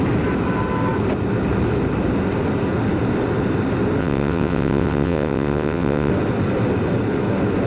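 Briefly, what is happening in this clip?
Steady road and engine noise inside a moving car's cabin.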